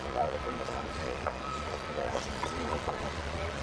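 Steady low rumble of city street traffic with faint, indistinct voices talking.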